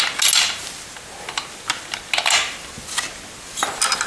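Metal spark-plug socket wrench clicking and clattering as it is fitted over the spark plug of a Husqvarna 555 chainsaw and turned: a quick cluster of clicks at the start, one louder clack about halfway, and a few more clicks near the end.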